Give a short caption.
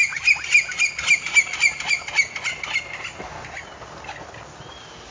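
Green-barred woodpecker (Colaptes melanochloros) giving its long call.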